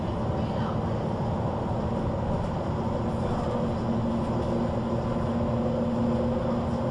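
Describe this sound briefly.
MAN NG 313 articulated bus heard from inside.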